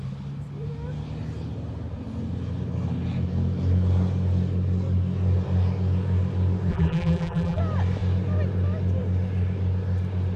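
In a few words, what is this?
boat engine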